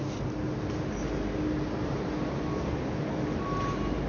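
Steady mechanical drone of an industrial warehouse's air-handling machinery: an even rushing noise with a low steady hum. A faint higher steady tone joins it near the end.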